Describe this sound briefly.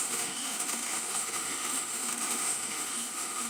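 Super 8 film projector running: a steady, fast mechanical clatter from the film-transport mechanism, with hiss.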